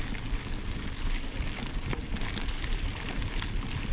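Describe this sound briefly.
Mountain bike rolling on a gravel dirt road: a steady crackle and crunch from the tyres on the loose surface, with wind rumbling on the microphone.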